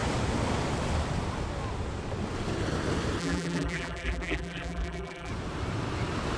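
Ocean surf as a steady, even wash of noise, with a short bird call about halfway through.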